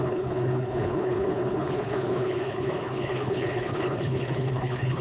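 The engine of a white Ford pickup truck running as it drives toward the bicycle, growing louder and more uneven near the end. From about three seconds in, a fast, steady ticking is heard, like a bicycle freewheel coasting.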